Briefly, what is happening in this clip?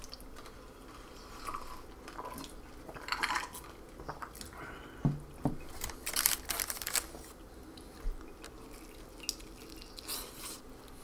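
Close-miked crunching and chewing of crisp tortilla chips (nachos), with repeated sharp crackles of biting.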